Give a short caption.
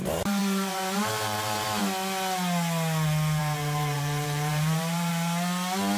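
Petrol chainsaw cutting into the trunk of a horse chestnut tree at full throttle, a loud steady engine note.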